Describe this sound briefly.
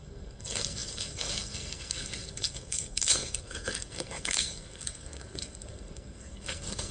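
Dry rustling and crackling from a small fire of cherry bark and damp wood being built up and tended.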